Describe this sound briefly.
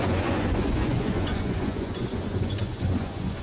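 A deep, steady rumble under an even, rain-like hiss, with scattered light clicks.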